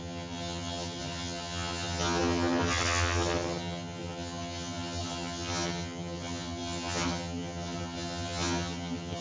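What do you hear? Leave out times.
408 cubic-inch small-block Chevrolet stroker V8 running on an engine dyno.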